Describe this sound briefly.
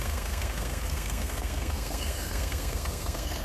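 Engines of vintage crawler tractors running at low, steady parade speed as the machines pass, a continuous deep engine sound.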